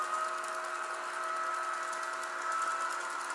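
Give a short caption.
HO-scale model electric train running: the locomotive's small motor gives a steady thin whine that rises slightly in pitch, over light rapid clicking and rattling of the wagon wheels on the track.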